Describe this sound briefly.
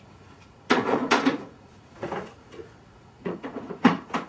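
Empty plastic trays of a round food dehydrator being set onto the stack.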